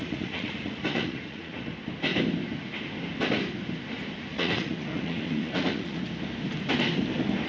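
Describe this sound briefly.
Kintetsu Nara Line electric train running.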